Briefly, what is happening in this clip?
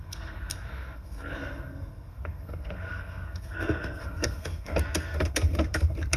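Hand screwdriver driving small self-tapping screws through a circuit board into a plastic instrument-cluster housing.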